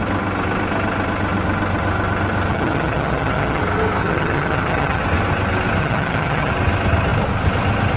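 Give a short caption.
Tractor engine running steadily at an even speed.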